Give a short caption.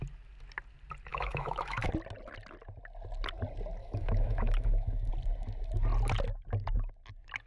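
Water splashing and sloshing right against an action camera held at the surface by a swimmer, with many irregular slaps and knocks of water on the camera.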